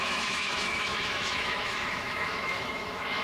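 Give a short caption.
A Jet-Italia Speed 12 model jet turbine whines as the RC jet flies overhead.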